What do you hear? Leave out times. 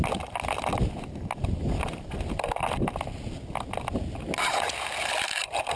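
Wind buffeting and rattling on a GoPro Hero 2 chase camera swinging on its line behind a paraglider landing in strong wind.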